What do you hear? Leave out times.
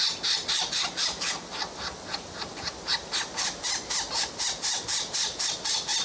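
European green woodpecker nestlings begging from the nest hole.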